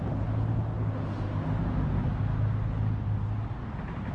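Steady low mechanical hum, like an engine running, over road traffic noise.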